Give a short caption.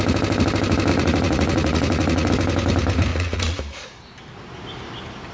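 Kick-started V-twin motorcycle engine with open shotgun slash-cut exhaust pipes.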